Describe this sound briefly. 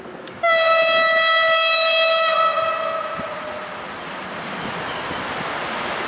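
A freight train of tank wagons rolls past with a steady whine over the wheel noise.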